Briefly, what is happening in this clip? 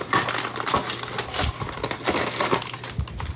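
Cardboard trading-card hanger box being torn open and the plastic-wrapped stack of cards pulled out, with tearing and crinkling.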